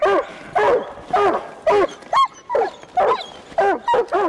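Coonhound barking treed at the base of a tree: a steady run of loud barks, about two to three a second, with one higher-pitched bark about halfway through.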